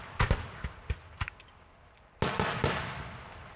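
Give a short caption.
Daytime aerial fireworks shells bursting overhead.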